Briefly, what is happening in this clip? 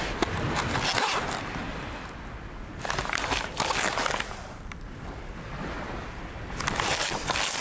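Rustling and scraping handling noise from a cardboard firework cake box being turned over in the hand close to the microphone, coming in several bursts with scattered sharp clicks.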